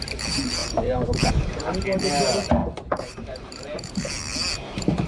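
Fishing reel being cranked, its gears whirring in repeated spurts, with a sharp click about two and a half seconds in.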